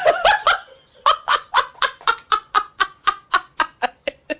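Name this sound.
laughter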